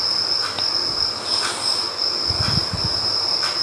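A faint, steady high-pitched tone hums in the background, with a few soft low bumps about two and a half seconds in.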